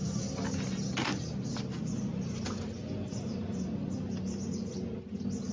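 A steady low machine hum with three sharp knocks, the loudest about a second in.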